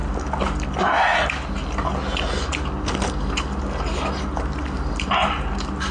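Eating sounds: biting and chewing roasted duck, with small clicks from fingers working rice and meat on steel plates, and two louder short noisy swells, about half a second in and again near the end. A steady low hum runs underneath.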